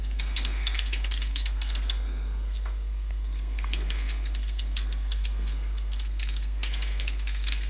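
Typing on a computer keyboard: irregular runs of quick key clicks with short pauses, over a steady low hum.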